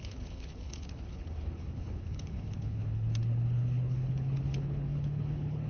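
Inside a Toyota Tundra pickup's cab: a steady low rumble of wind and road noise. From about halfway through, the engine's hum rises in pitch as the truck accelerates, with scattered light ticks.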